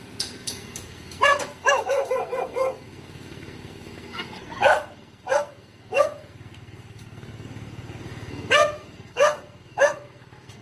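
A dog barking: one bark, then a quick run of about six, then two groups of three barks about half a second apart.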